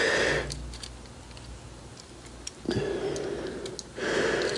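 A person breathing close to the microphone, three soft breaths, with faint light clicks in between as small steel parts are pressed into a pistol frame.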